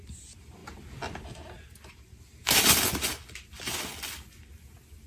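Two short bursts of rustling, the louder about two and a half seconds in and a second about a second later, with fainter rustles before them.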